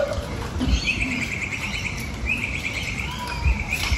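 High, rapid chirping trills in three short runs, starting about a second in, with a few soft clinks of cutlery on plates from people eating.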